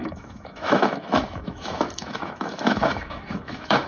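Brown kraft packing paper crinkling and tearing as it is pulled from a cardboard box, in irregular rustles with a sharp snap at the start and another near the end.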